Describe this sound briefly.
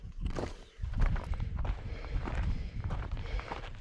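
A runner's footsteps crunching on loose rock and gravel on a steep mountain trail: an irregular run of short scuffs and crunches over a steady low rumble.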